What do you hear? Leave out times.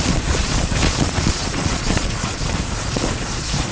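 A chalkboard eraser rubbing across a blackboard in repeated wiping strokes.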